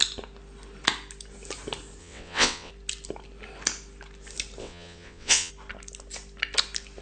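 Close-miked chewing of a mouthful of chicken burger: irregular sharp clicks and crackles of mouth sounds, roughly one or two a second.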